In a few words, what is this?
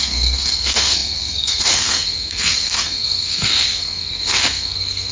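footsteps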